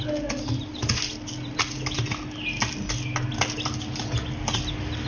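Hen and chicks pecking grain off the cardboard floor of a box: irregular sharp taps a few times a second, with a few faint chick peeps and a steady low hum underneath.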